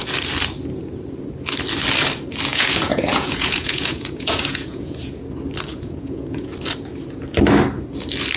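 Coffee-filter paper rustling and crinkling in the hands in short bursts as it is rolled and shaped into a lily, with a single sharp knock about seven and a half seconds in.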